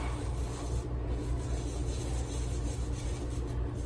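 Toothbrush bristles scrubbing a small animal jawbone in gentle circles: a steady, soft rubbing.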